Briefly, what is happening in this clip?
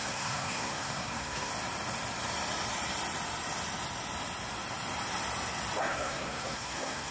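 Ground fountain firework spraying sparks with a steady rushing hiss.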